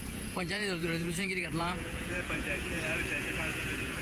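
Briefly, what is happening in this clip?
Road traffic: vehicle engines running close by, a steady low rumble.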